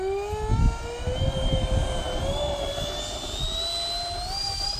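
Twin 64 mm Cyclone Power electric ducted fans in an RC SR-71 Blackbird jet spooling up to full throttle for the takeoff run. Their whine rises quickly at first, keeps climbing more slowly, and levels off to a steady high pitch near the end.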